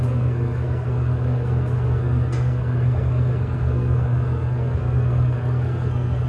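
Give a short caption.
Mitsubishi-modernised traction elevator descending, heard from inside the cab as a steady low hum of the hoist machine and the car's travel.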